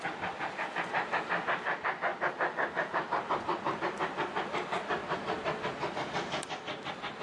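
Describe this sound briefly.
Steam locomotive working hard as it approaches.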